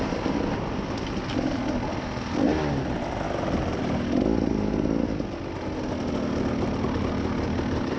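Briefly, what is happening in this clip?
Off-road vehicle engine revving up and down again and again, its pitch rising and falling with the throttle.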